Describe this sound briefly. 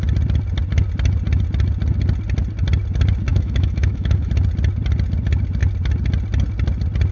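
Harley-Davidson V-twin motorcycle engine running, a loud steady low pulsing beat.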